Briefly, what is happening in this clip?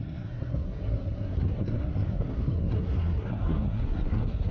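Wind buffeting an action camera's microphone while skiing downhill, a loud steady rumble.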